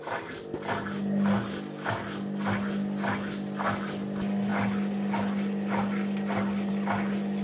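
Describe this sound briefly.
Panasonic front-loading washing machine running with its drum turning.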